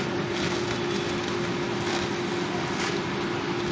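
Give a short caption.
Emplex MPS 7500 continuous band sealer running with a steady hum and a constant tone, amid loud factory noise. Short clicks and rustles come now and then as plastic-wrapped packs of paper rolls are fed through and sealed.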